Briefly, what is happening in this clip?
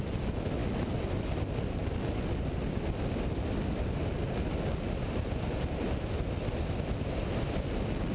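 Steady wind rush over the microphone of a camera mounted on a hang glider's wing in flight, a constant low rumbling roar of airflow.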